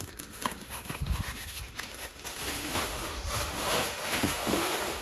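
Light, scattered knocks and clicks of a plastic toy vehicle being handled and set down on a tabletop.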